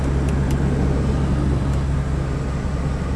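Convair 580's twin Allison turboprop engines and propellers running steadily on the landing approach, heard in the cockpit as a low, even drone with steady propeller tones.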